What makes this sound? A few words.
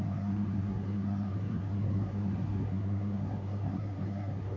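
fume hood fan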